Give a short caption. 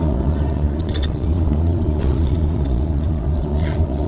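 Outdoor tennis play: a racquet strikes the ball now and then with a sharp knock over a steady low rumble.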